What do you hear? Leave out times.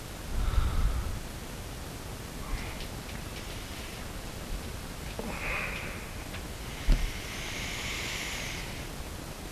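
Steady hiss of an open microphone's noise floor, with a few faint, brief noises scattered through it.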